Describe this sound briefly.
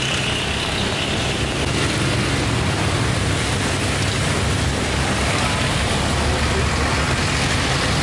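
Steady rumble and hiss of road traffic passing close by.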